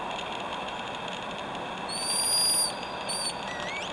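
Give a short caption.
Handler's sheepdog whistle giving commands to a working Border Collie.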